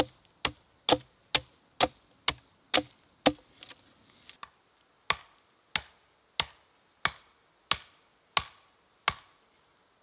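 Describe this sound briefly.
Wooden poles clunking down onto a log pile, a few heavy knocks.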